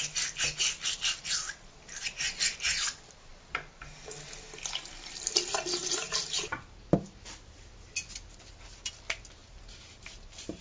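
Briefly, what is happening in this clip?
Tap water running into a sink while a rubber walking-stick ferrule is scrubbed under the stream with quick rubbing strokes.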